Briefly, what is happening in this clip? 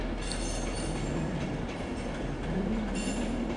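A Virgin passenger train rolling slowly past.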